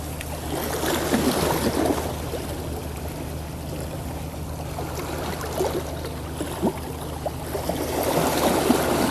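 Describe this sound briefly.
A fishing boat's engine running with a steady low hum, with water sloshing against the hull.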